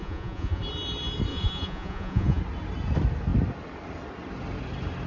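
Steady rumble of road traffic and market bustle, with a high-pitched tone sounding for about a second near the start and a few low thumps in the middle.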